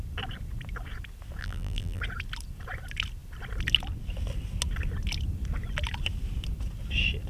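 Wind rumbling steadily on the microphone, with irregular short clicks and rustles over it throughout.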